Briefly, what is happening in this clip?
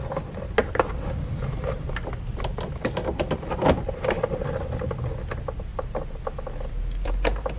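Crocodile clips and leads of a battery tester being handled and clamped onto car battery terminals: scattered small clicks, rattles and scrapes.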